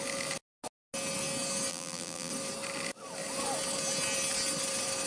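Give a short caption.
Small milling machine's spindle running with a boring tool cutting the bore of a cast aluminium cylinder: a steady mid-pitched machine hum with cutting hiss over it, cut off abruptly several times.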